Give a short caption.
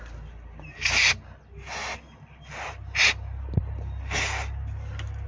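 Aerosol carburetor cleaner sprayed through its extension straw in about five short hisses into an engine wiring connector, to dissolve the carbon that weakens the ignition current and causes hard starting.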